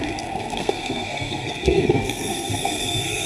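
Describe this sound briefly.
Scuba diver's regulator breathing heard underwater.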